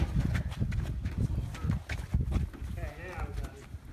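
Heavy wooden staircase riding on a caster dolly as it is pushed over pavement: a low rumble with irregular knocks and clacks, heaviest in the first two seconds.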